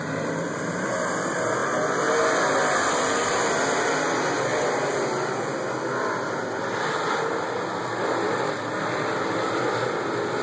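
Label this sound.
race cars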